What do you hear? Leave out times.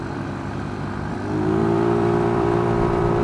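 Yamaha Mio Sporty scooter's single-cylinder four-stroke engine, bored out to 59 mm, accelerating under throttle.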